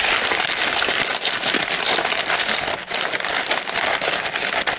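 White paper wrapping around a takeaway steak sandwich crinkling and rustling as it is handled, a dense run of crackly rustles that starts suddenly.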